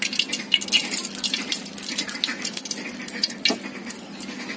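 Oil heating in an aluminium karahi, crackling and spitting in a dense spatter of small pops. One stronger knock comes near the end.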